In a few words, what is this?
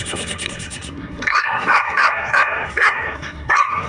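dog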